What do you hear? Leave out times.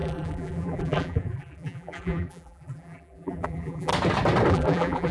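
String pinsetter of a nine-pin bowling alley at work: pins clattering and knocking on the pin deck as the machine's cords haul them up and set them back down, with mechanical running and clunks from the winch mechanism. It comes in several louder spells.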